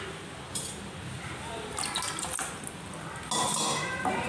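A wooden spatula knocks and scrapes in an aluminium pot of thick greens-and-lentil kootu coming to the boil, with wet plops from the thick mixture. There is a sharp knock at the start, scattered small ticks, and two louder knocks about three and a half seconds in.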